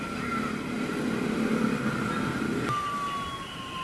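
Street noise of motorcycles riding past. About three seconds in, a long steady high tone begins and slowly drops in pitch.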